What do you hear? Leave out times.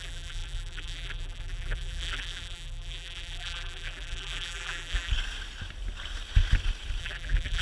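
Skis sliding and scraping over packed piste snow, a steady hiss, with wind buffeting the microphone.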